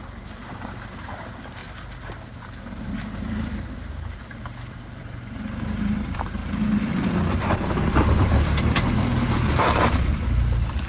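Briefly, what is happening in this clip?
Tata Nexon SUV crawling over a rough, stony dirt track: engine running low and getting louder as it comes closer.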